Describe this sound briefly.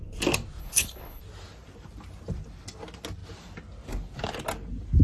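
Clicks and jangling of a hotel room key being pulled from the wall's power-saving key slot.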